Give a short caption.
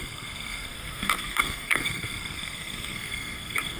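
Rescue toboggan (Cascade 350) sliding and scraping over snow.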